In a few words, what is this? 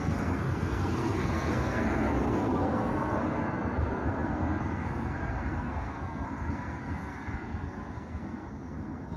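electric bus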